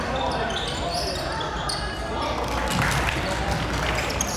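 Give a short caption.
A basketball dribbled and bouncing on a hardwood gym floor during a game, among voices shouting from players, coaches and spectators, all echoing in a large sports hall.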